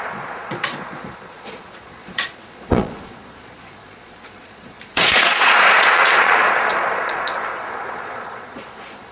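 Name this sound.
rifle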